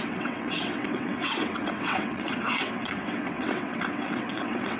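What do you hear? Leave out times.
Crunching bites into a raw apple and chewing close to the microphone, a steady run of crisp, wet crunches.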